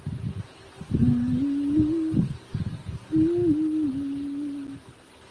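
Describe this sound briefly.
A person humming a tune in three short phrases, with held notes stepping up and down in pitch, over irregular low thumps.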